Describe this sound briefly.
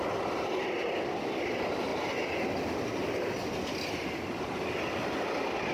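A freight train carrying lorry trailers on its wagons approaches and rolls past close by, its wheels rumbling and clattering on the rails.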